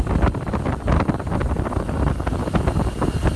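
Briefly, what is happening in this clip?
Rolls-Royce Trent 700 turbofan on an Airbus A330 spooling up during an engine start.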